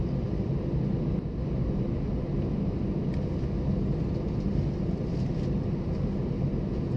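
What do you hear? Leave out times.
Airbus A320 cabin noise on the ground with the engines at idle: a steady hum with a few even tones, and an occasional faint click.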